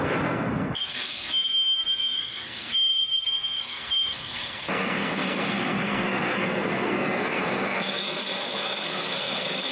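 Steady hiss of an oxy-fuel torch working steel, with a thin high whistle in places. The sound changes abruptly a few times.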